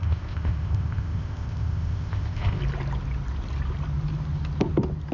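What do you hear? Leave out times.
Small Suzuki 2.5 hp outboard motor idling steadily with a low hum.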